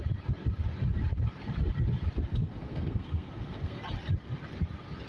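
Motorcycle engine running as the bike rides slowly along a street, heard from the handlebars, with an uneven low rumble.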